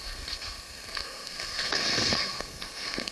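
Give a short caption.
Skis sliding through deep snow, heard through a camera worn by the skier: a loud rush of snow that dies away in the first moment.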